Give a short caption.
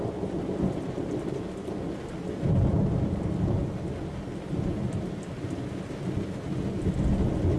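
Thunder rolling over steady rain in a thunderstorm.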